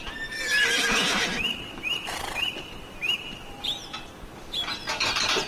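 Steel-framed farm gate being swung open, its hinges squeaking in a run of about five short high squeals, each with a quick upward hook at the start. There is rattling of the metal around the start and again about four and a half seconds in.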